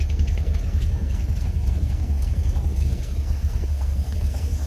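Old pickup truck's engine idling on a cold start with a steady low exhaust rumble, its choke cable having fallen off.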